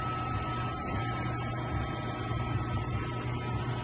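Steady low electrical hum with a faint high steady tone over it, without change.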